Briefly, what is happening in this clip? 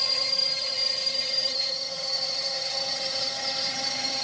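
Spindle of a desktop CNC milling machine running at high speed while a small end mill profiles a clear plastic sheet.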